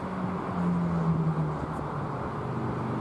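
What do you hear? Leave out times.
Airbus A330-300's twin jet engines at takeoff thrust during liftoff.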